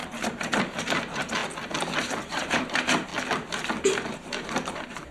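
Scribbling on a wall: rapid, irregular scratching strokes, several a second.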